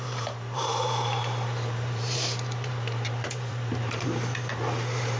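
Scattered clicks of a computer keyboard and mouse as a PowerPoint slide is edited, over a steady low hum of room tone, with a short hiss about two seconds in.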